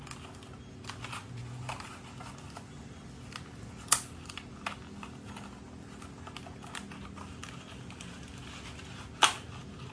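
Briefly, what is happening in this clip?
Pleated paper lampshade rustling and crinkling as it is handled and fitted onto a wire frame, with scattered sharp clicks and taps from the paper and wire.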